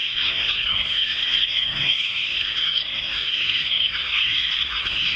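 A large flock of gulls calling all at once, a dense chorus of many overlapping squawks and cries that goes on without a break.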